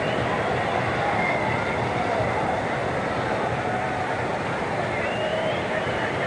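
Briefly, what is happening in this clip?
Ballpark crowd murmuring steadily, with a few faint distant shouts rising above the hum.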